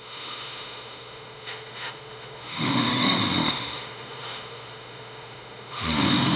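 A man snoring with his mouth open: two loud snores about three seconds apart.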